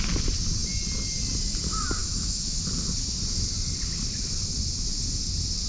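Rural outdoor ambience: a steady high hiss over a low rumble, with a faint thin whistle about a second in and a short, wavering bird call about two seconds in.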